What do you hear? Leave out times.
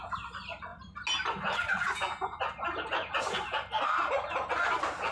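Chickens clucking amid a flock of Muscovy ducks and chickens foraging on bare dirt.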